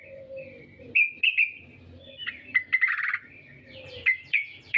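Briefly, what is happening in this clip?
Trucukan (yellow-vented bulbul) singing.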